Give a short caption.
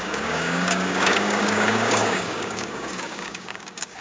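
Land Rover Discovery's engine revved in two long surges as it works up a rough, rocky track, its pitch climbing and falling with each push. Only one rear wheel is driving, a sign that the rear diff lock is not working.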